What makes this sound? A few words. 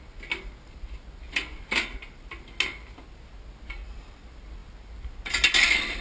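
smoker grate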